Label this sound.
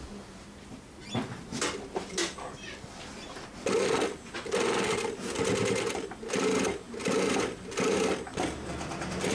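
sewing machine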